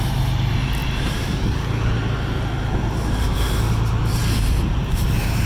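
Diesel engine of a semi truck running as a steady low drone.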